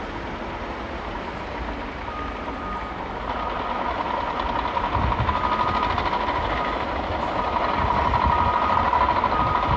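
Heavy snow-clearing machines working: a steady engine rumble with a backup alarm beeping roughly once a second from about two seconds in. The sound changes abruptly shortly before the end.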